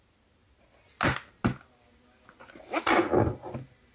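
Hard plastic VHS cassette and case being handled: two sharp clacks a little over a second in, then a longer scraping rustle of plastic near the end.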